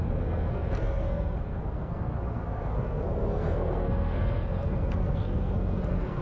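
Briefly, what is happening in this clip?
Yamaha XMAX scooter's single-cylinder engine running on the move, its pitch rising and falling several times with throttle and speed, over a heavy rumble of wind on the microphone.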